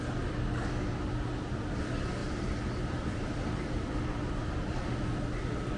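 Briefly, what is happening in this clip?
Food-centre ambience: a steady drone of ventilation fans with a low hum, under indistinct chatter of diners.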